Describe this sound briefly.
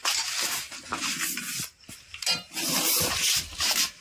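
Irregular scraping and clattering of objects being handled and shifted, with several sharp knocks.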